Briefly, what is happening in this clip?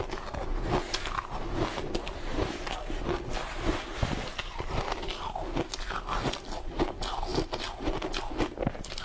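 Shaved ice being bitten and crunched, close to a clip-on microphone: a dense, continuous run of crisp crunches as mouthfuls of packed ice are chewed.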